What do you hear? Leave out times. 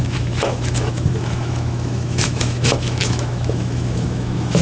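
Kitchen knife chopping green pepper and onion on a cutting board: scattered, irregular knocks of the blade against the board, over a steady low hum.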